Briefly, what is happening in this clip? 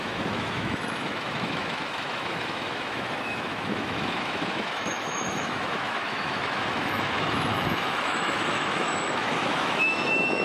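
Steady noise of congested road traffic: many cars, minibuses and buses idling and creeping in a jam.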